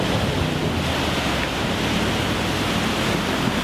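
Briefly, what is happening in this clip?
Off-road SUV engines running.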